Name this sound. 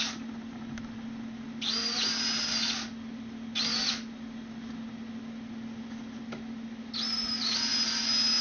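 drill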